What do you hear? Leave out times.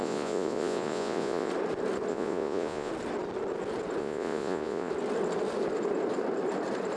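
Bobsled roller coaster car running fast through its open trough, heard from the rider's seat as a loud, steady rolling rumble.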